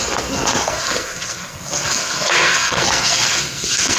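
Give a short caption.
Pages of a hardcover picture book rustling as the book is handled and the pages are turned, with three sharp paper snaps.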